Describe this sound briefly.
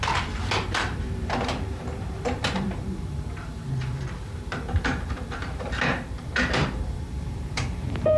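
Clicks and clunks of a portable cassette radio being handled: buttons pressed and the tape deck worked, a dozen or so short sharp knocks at uneven intervals.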